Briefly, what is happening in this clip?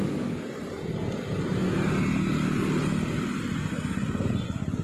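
Busy road traffic: cars and motorcycles passing close by at low speed, engines running. The sound swells as each vehicle goes past.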